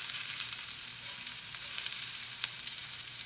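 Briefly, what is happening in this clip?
Butter sizzling faintly in a hot cast-iron skillet.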